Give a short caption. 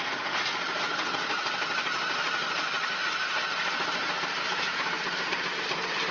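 TY215 drum wood chipper running under load: a loud, steady machine drone with a dense crackle of branches and stalks being chipped by the drum.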